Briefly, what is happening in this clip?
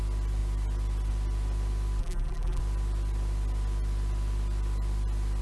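Steady low mains hum with overtones and a constant hiss from the playback of an old reel-to-reel tape, with a faint steady high whine on top.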